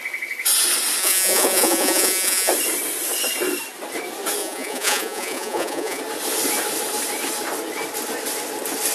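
Randen Mobo 21 retro tram, heard from on board: a rapid beeping at the start, then a loud hiss about half a second in, then the car's running noise with a steady hum. The rapid beeping comes again near the end.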